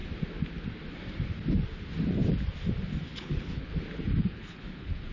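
Gloved fingers rubbing and crumbling soil off a small silver coin dug from a pasture: an irregular soft rustling and scuffing over a faint steady outdoor hiss.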